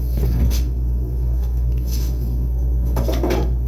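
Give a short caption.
Steady low hum with scattered short knocks and clicks of objects being handled.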